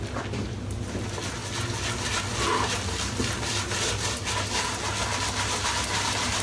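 Boar-bristle shaving brush swirling and brushing lather over stubbled skin, a soft rhythmic swishing of wet bristles, several strokes a second.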